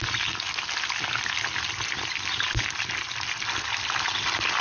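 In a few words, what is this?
frying pan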